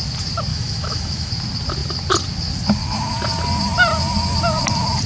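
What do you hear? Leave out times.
Steady high-pitched insect drone in forest undergrowth.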